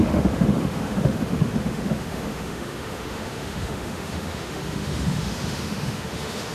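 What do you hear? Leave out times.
Thunderstorm.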